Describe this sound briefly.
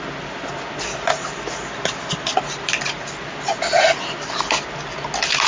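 Plastic wrapping being torn and crinkled off trading-card boxes.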